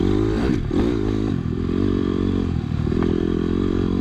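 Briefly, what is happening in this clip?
Dirt bike engine running on a trail ride, its pitch rising and falling constantly as the throttle is worked, with occasional knocks and clatter from the bike over rough ground.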